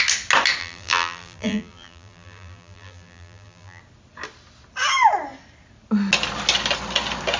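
A baby knocking a spoon on a plastic bucket, several sharp knocks in the first second or so, and a short falling baby vocal sound around five seconds. About six seconds in, beaten eggs start sizzling in a frying pan, with the clinks of a wire whisk.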